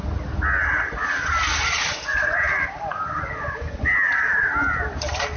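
Crows cawing faintly in several bursts of harsh calls, about half a second in and again about three and a half seconds in.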